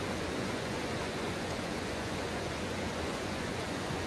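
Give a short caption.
Water running over the rocks of a shallow stream and a small cascade, a steady, even hiss with no breaks.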